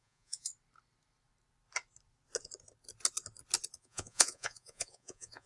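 Typing on a computer keyboard: a few scattered key clicks in the first two seconds, then a fast run of keystrokes to the end.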